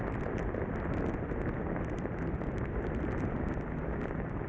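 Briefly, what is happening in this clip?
Steady wind rush and road noise of a BMW motorcycle riding at speed on a wet road in the rain, with many small raindrop ticks hitting the microphone.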